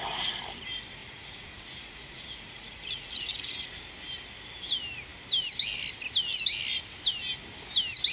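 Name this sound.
bird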